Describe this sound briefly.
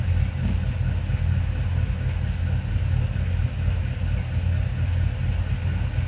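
Steady low hum with a faint hiss, unchanging throughout, with no distinct clicks or knocks.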